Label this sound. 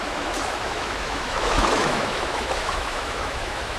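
river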